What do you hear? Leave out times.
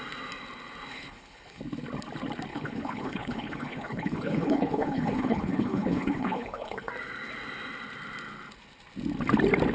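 A scuba diver breathing underwater through a regulator.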